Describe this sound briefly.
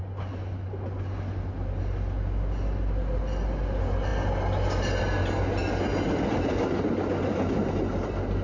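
MBTA commuter rail train rolling into the station: the rumble of wheels on rail builds steadily as the cab car and coaches pass.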